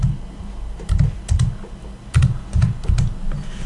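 Typing on a computer keyboard: about eight separate key presses at an uneven pace, each a short click with a soft low thud.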